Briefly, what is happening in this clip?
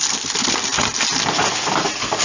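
Tissue paper crinkling and rustling as hands rummage in a gift bag and unwrap a small box.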